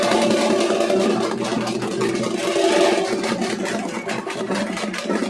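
Procession drums, among them a big bass drum, beating in quick strikes over a steady engine drone.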